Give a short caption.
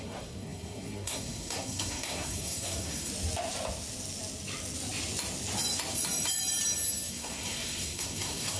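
Dosa batter sizzling on a flat steel griddle while a steel spatula scrapes and taps against the griddle and a steel tray, scooping potato masala.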